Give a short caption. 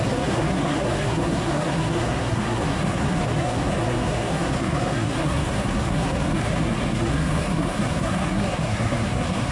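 Mercedes-AMG GT C Roadster's twin-turbo V8 running at low speed as the car creeps forward and pulls away.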